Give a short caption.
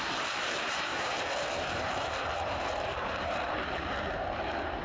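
F-16 fighter jet's engine at full power: loud, steady jet noise as the jet takes off, runs low along the runway and pulls up into a steep climb.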